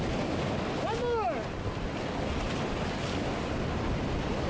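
Whitewater rapids rushing around a paddle raft, a loud, even rush of water with wind buffeting the microphone. About a second in, a short rising-and-falling whoop from a person's voice.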